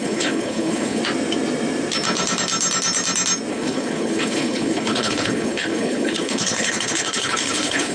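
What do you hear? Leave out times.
Hand hammer striking a handled top tool held on a red-hot steel axe head on an anvil, in quick runs of blows with a bright metallic ringing. There are three runs.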